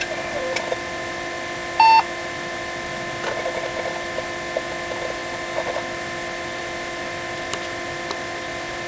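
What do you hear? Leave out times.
Toshiba T1200 laptop booting: a whine that has just risen to pitch holds steady.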